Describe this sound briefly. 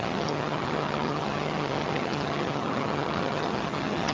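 Steady rush of running creek water, with a few faint scattered ticks.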